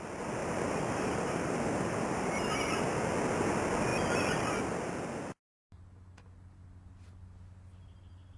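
A loud, steady rushing noise that cuts off abruptly about five and a half seconds in. Then a much quieter background with a low steady hum and a few faint clicks.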